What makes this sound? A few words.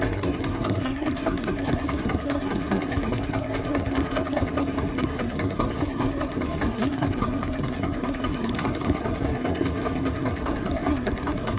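boat engine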